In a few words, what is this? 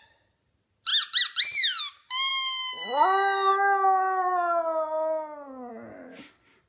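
dog and squeaky toy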